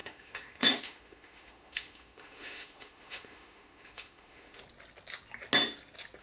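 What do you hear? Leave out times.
Utensils clinking and tapping against ceramic plates at a meal.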